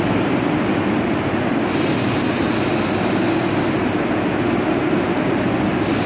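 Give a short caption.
Slow alternate-nostril breathing (anulom vilom pranayama).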